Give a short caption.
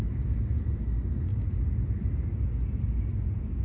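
Steady low rumble of a Shinkansen bullet train's passenger cabin at speed.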